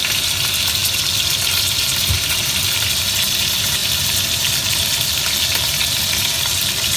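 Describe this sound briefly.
Hot oil sizzling and crackling steadily as a whole boiled lobster is lightly fried in a pot, with a faint steady hum underneath.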